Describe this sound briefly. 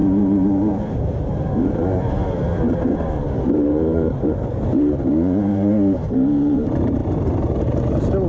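Dirt bike engine heard close up from the rider's own bike, revving up and down over and over as it is ridden along a rough hillside track; the revving settles to a steadier note in the later part.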